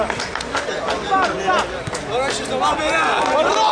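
Several voices shouting and calling over one another, with a few sharp knocks among them; one voice gets louder near the end.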